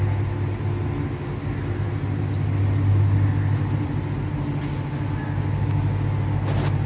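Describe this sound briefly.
Steady low mechanical hum of a miniature fire-tube boiler model's motors and forced-draft blower running, with a few faint knocks along the way.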